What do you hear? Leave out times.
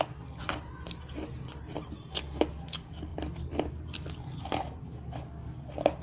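Pieces of baked clay pot crunched and chewed between the teeth: a continuous run of sharp, irregular crunches and clicks over a steady low hum.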